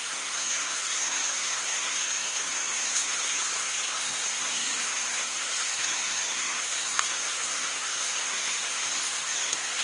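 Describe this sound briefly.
Steady rush of flowing water.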